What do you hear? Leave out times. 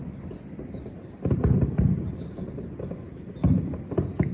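Aerial fireworks shells bursting.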